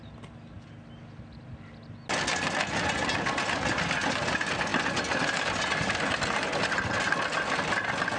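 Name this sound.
steam engine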